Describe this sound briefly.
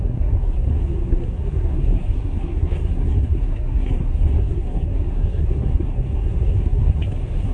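Passenger train running along the line, heard from inside the carriage: a steady low rumble of wheels on rails with occasional faint clicks.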